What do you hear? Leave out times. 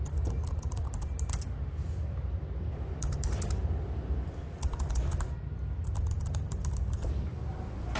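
Typing on a laptop keyboard: rapid runs of key clicks with brief pauses between them, over a steady low hum.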